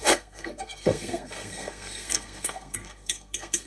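Close-up eating sounds: a noodle slurped from a bowl near the start, then chewing with many small wet mouth clicks and smacks.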